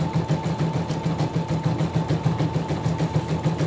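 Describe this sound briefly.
CNY E900 embroidery machine stitching a design.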